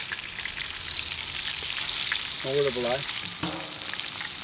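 Breaded perch fillets frying in hot oil in a skillet: a steady sizzle with fine crackling.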